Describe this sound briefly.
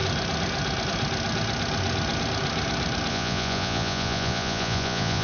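Holden Astra 1.8-litre Ecotec four-cylinder engine idling steadily under the open bonnet.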